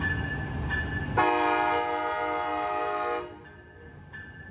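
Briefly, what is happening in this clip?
An Amtrak Capitol Corridor train led by an SC-44 Charger locomotive arriving past the platform.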